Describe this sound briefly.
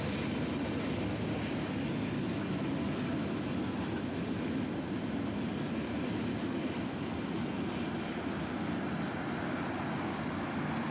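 Freight cars of a mixed train rolling steadily past at close range: a continuous rumble of steel wheels on the rails with fast, even clicking as the wheels cross rail joints.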